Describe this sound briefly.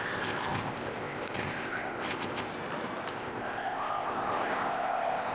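Ice hockey arena sound.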